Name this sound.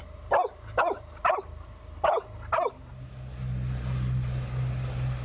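dog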